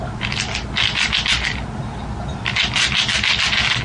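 Pills rattling inside plastic prescription bottles as they are shaken, in two bursts of rapid rattling, the second near the end.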